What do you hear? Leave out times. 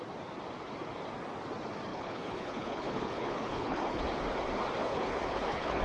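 Fast, shallow river current rushing steadily, growing slowly louder.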